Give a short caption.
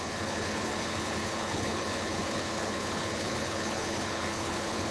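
Palm oil mill machinery running: a steady mechanical hum with several held tones.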